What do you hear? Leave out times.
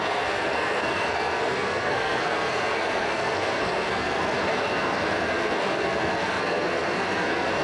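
Steady running noise of a moving train heard from inside the carriage: an even, loud rumble and hiss.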